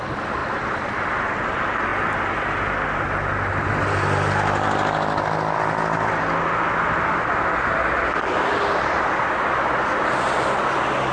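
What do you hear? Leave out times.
Engine of a moving road vehicle running steadily, with road and wind noise.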